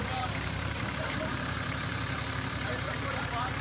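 A 4x4 truck's engine running steadily at low revs, with two sharp clicks about a second in.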